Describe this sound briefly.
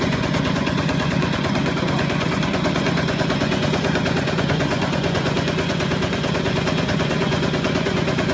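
Single-cylinder diesel engine of a Kubota two-wheel walking tractor running steadily at an even speed as the tractor drives through mud.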